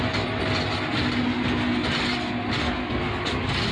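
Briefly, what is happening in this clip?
Cab sound of a GEU-40 diesel-electric locomotive running along the line at speed.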